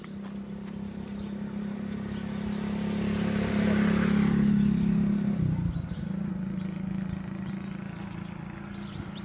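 A motor vehicle driving past on the road: its engine hum and tyre noise build over several seconds, peak about three and a half to four and a half seconds in, and the engine note drops as it goes by, then fades.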